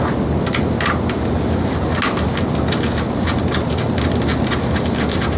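Light metallic clicks and taps of a nut and washer being turned by hand onto a battery terminal bolt, with one sharper click a little after two seconds in.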